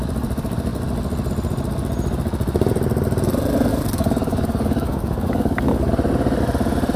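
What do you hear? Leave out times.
Supermoto motorcycle engine running at idle.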